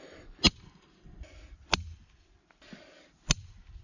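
Three sharp strikes of a Work Tuff Gear V44X bowie knife's K329 steel blade against a brick, about a second and a half apart, each with a brief metallic ring.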